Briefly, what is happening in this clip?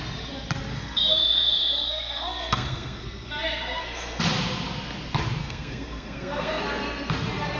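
A volleyball rally in an echoing gym.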